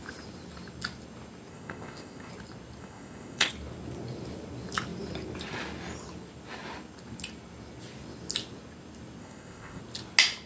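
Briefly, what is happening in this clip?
Chewing, with metal cutlery clinking and scraping against a plate in sharp clicks, ending in a quick run of knife-and-fork clicks as food is cut.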